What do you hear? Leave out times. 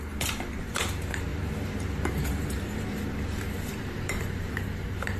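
Steel spoon stirring a dry flour mixture in a glass bowl, with irregular light clinks and scrapes where the spoon knocks against the glass, over a low steady hum.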